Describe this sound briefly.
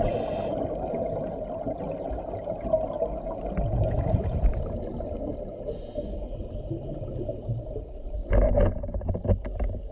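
Muffled underwater sound heard through a camera housing.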